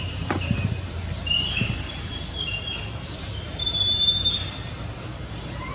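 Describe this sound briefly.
Birds chirping in short, high calls scattered through, over a steady low hum.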